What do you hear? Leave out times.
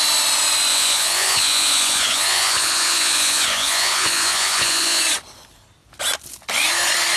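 Power drill turning an earth auger bit into loose sandy soil, its motor whine dipping in pitch several times as the bit bites.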